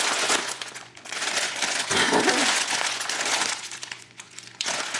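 Crinkly candy bag being twisted and pulled by hands that cannot get it to tear open, crinkling in stretches with short pauses about a second in and again near the four-second mark.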